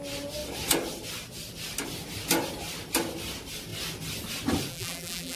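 Rhythmic rubbing or scraping strokes, several a second, with a few sharper knocks among them.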